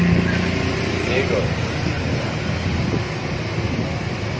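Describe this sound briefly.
Steady street noise: road traffic running, with indistinct voices in the background.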